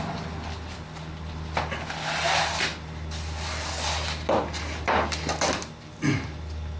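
Gloved hands rubbing and pressing glued vinyl-coated mesh fabric down onto plywood, a soft swishing, with a few sharp scuffs and knocks about halfway through.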